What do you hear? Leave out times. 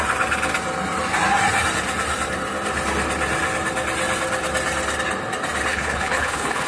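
CNC metal spinning machine running as it spins a metal pot blank on the mandrel against the forming roller: a steady mechanical whir with a fast pulsing hum, shifting in tone a few times.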